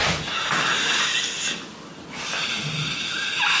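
A man sucking air hard through a drinking straw with his nose, trying to draw cola up from the can: two long, faint breathy inhalations with a short break about two seconds in.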